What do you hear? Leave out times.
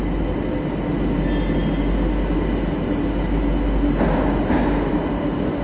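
Madrid Metro train running along the platform track in an underground station: a steady rumble and hum.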